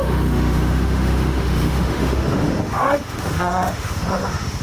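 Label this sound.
motorcycle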